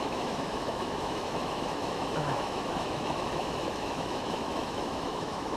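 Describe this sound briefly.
Steady rush of a river's current flowing past the bank.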